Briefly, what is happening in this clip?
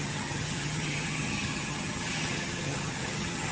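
Steady low drone of factory machinery and ventilation, with no distinct knocks or tools standing out.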